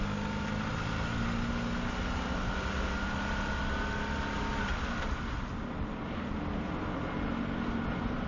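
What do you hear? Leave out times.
Passenger car driving slowly, heard from beside its front wheel: the engine runs with its pitch shifting up and down.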